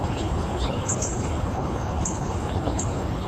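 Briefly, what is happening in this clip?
Outdoor ambience of small birds chirping.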